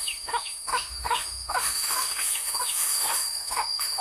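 Birds calling: a run of short chirps, each falling in pitch, a few a second, over a steady high-pitched whine.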